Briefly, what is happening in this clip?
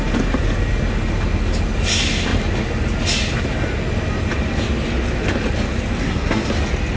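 Street traffic: a steady low rumble of passing vehicles.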